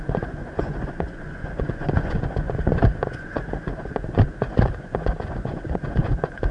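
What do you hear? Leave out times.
Mountain bike rattling and clattering over a rough, rooty forest singletrack at speed, with frequent irregular knocks from bumps and a steady high whine throughout.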